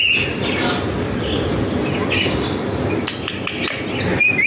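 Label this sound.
parakeet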